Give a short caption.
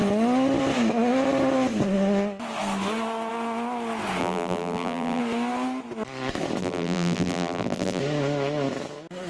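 Rally cars on a tarmac stage, one after another, among them a Peugeot 207 rally car: loud engines revving hard, the pitch climbing and dropping over and over through gear changes and lifts for corners.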